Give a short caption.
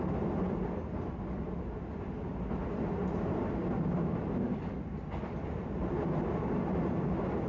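Yokohama Municipal Subway 4000 series train, Mitsubishi hybrid SiC-VVVF control, running between stations, heard from inside the car.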